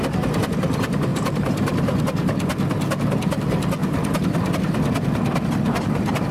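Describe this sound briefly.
Steam traction engine running as it drives along, a steady rapid clatter of its motion over a steady low hum.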